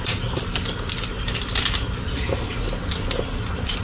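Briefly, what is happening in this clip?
Scattered light clicks and taps of kitchen utensils on cookware, irregular and closely bunched for a stretch.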